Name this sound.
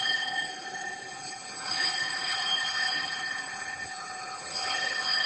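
bell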